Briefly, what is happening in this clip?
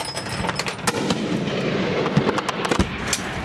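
Automatic machine-gun fire.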